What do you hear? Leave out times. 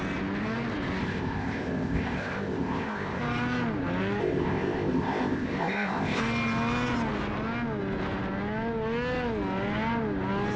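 Ski-Doo 850 two-stroke snowmobile engine working hard in deep powder, its pitch constantly rising and falling as the throttle is worked on the climb.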